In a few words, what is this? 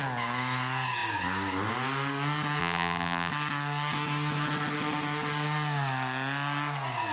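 motorcycle engine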